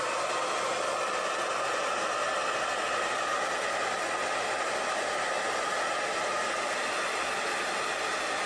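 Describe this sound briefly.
Handheld hair dryer running steadily, blowing air onto wet acrylic paint on a canvas to spread it into a bloom. Its rushing sound shifts in tone a little now and then as it is moved over the canvas.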